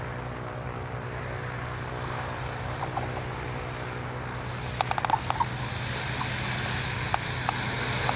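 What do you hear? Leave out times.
Steen Skybolt biplane's piston engine and propeller running steadily as the aircraft flies and comes in to land.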